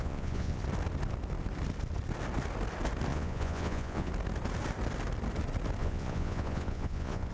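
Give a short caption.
A cruiser motorcycle travelling at steady road speed, heard as a continuous wind rush buffeting the bike-mounted microphone, with the engine and tyre noise underneath.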